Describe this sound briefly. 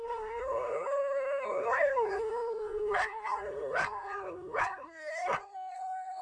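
A large black long-haired dog howling in long drawn-out notes, with two howls at different pitches overlapping at times.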